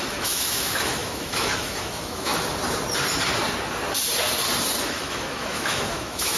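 Yarn-cone packing and palletizing line running: a steady mechanical noise, with a few short knocks and surges from the moving machinery.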